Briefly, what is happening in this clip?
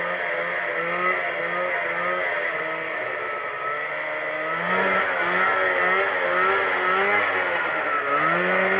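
Snowmobile engine running while riding across snow, its pitch rising and falling over and over, with a steady rushing noise underneath.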